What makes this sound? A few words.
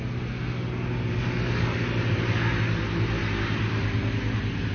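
road traffic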